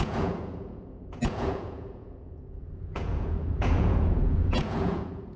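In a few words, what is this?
pistol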